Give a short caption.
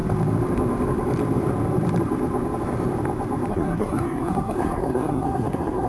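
Jet ski engine running at speed with water rushing along the hull.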